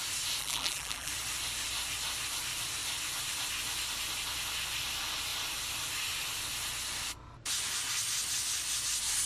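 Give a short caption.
Gravity-feed airbrush spraying paint onto a crankbait lure.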